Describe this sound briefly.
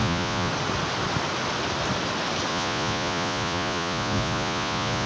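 Heavy monsoon rain pouring steadily, a loud, dense, even hiss.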